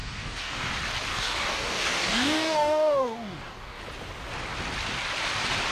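Opel Astra G 1.6 16V driving through deep puddles on a flooded dirt track: water washing and splashing against the car, with wind on the microphone. A man shouts "whoa" about two seconds in.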